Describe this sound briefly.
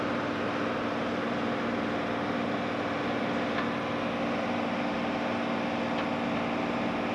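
Tractor engine running steadily at a constant speed.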